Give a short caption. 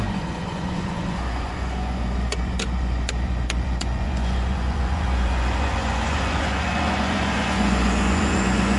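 Tow truck running with its PTO-driven hydraulic pump working the wrecker boom.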